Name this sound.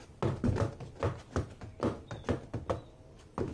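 high heels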